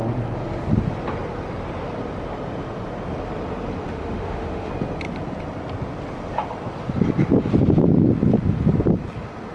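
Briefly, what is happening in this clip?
Steady vehicle and wind noise.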